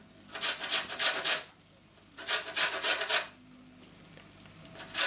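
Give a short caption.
Lemon rind being grated on a stainless-steel grater.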